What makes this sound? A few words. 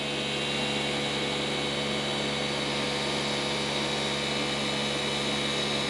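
motor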